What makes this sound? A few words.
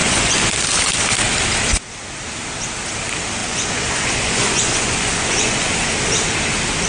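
outdoor ambience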